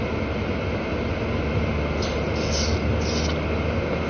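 Steady road and engine noise inside a moving car's cabin, with two brief high hisses a little past halfway.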